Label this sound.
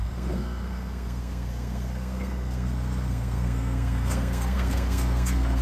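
skid steer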